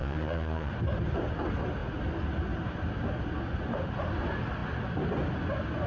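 Meitetsu local electric train running on the rails, heard from inside the front cab: a steady low rumble with occasional short clicks and knocks from the wheels.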